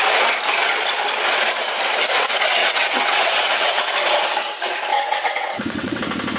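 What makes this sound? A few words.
pipe fittings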